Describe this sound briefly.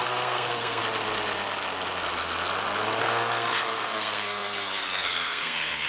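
The electric motor of a 21V cordless trimmer spins a small saw blade into a thin woody sapling stem, and its whine dips and wavers again and again as the blade loads up in the wood. The owner finds the blade too weak for this machine.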